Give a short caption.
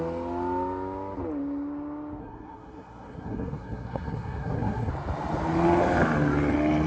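Sports cars accelerating away one after another, each engine revving up in a rising pitch.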